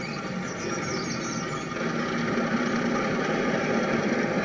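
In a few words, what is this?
model train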